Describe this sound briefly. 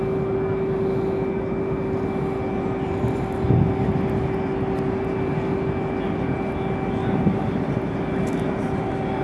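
A steady machinery hum holding one even pitch without a break, over a background of outdoor noise.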